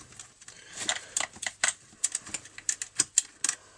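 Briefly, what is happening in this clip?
Irregular metallic clicks and taps of a hex-bit screwdriver working the bolts that hold the clutch bell housing to a string trimmer's engine, with the parts being handled.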